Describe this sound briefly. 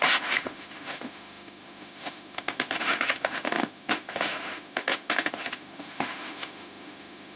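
Pages and cover of a large picture book being opened and turned by hand: intermittent paper rustling and crinkling with short, sharp clicks and taps.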